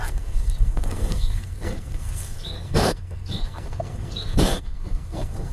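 Pigs grazing on pasture, tearing and chewing grass and clover with their snouts, with two short loud snorts, about three seconds in and again near five seconds.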